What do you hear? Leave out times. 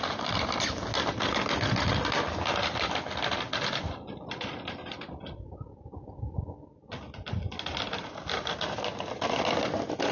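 A small two-wheeled wire-basket cart rattling as a dog pulls it over grass and concrete.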